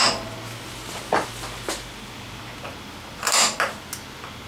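Spring-loaded centre punch snapping against the edge of a stripped screw head in a metal plate, its spring-driven hammer knocking the screw round to loosen it. Two sharp snaps, one at the start and one about three and a half seconds in, with fainter ticks of the punch being set back on the screw between them.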